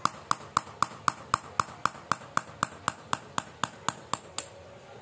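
Hammer tapping a tool against a Toyota Kijang Kapsul power steering worm housing, even blows about four a second with a short metallic ring on each, to loosen a part in place of the proper key. The taps stop a little before the end.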